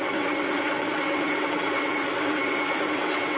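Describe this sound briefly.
Electric meat grinder running steadily, its motor and gears giving a constant hum with a steady whine while minced meat is pushed through the grinding plate.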